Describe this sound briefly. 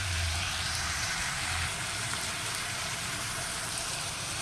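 Diced carrots, onion and yellow bell pepper sautéing in butter and olive oil in a pan: a steady, soft sizzle.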